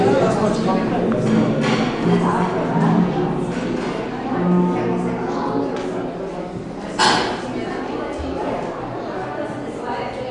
Kulturzentrum bei den Minoriten, Graz - voices
exhibition opening, shifting constellations